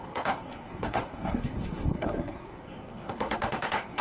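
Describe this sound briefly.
Hammer tapping nails into a wooden chair frame: sharp strikes, some single and some in quick runs of several taps.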